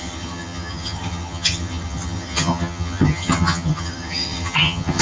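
Eating by hand from stainless steel plates: scattered soft clicks and taps of fingers and food against the plates, with chewing, and a sharper tap near the end.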